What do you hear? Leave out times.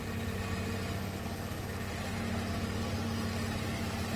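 CLAAS Jaguar self-propelled forage harvester running steadily under load as it cuts maize for silage and blows the chopped crop into a tractor-drawn trailer, its engine and chopper mixed with the tractor's engine.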